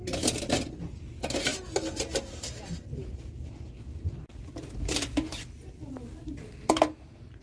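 Galvanized tin pails clanking and clinking against each other as they are lifted out of a nested stack: several short metallic knocks with a brief ring, one of the sharpest near the end.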